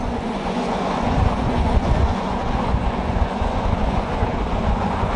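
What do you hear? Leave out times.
Electric locomotive-hauled passenger train of coaches passing at speed, a steady rush and rumble of wheels on the rails.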